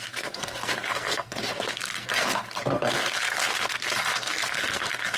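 Cardboard blind box opened by hand, then the thin plastic blind bag inside crinkled and pulled open: a dense, continuous run of crinkles and crackles.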